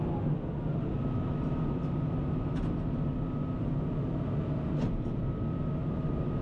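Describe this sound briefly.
Kubota M5-091 tractor's four-cylinder turbo diesel running steadily while pushing snow, with whining tones that step up and down in pitch several times as it works back and forth.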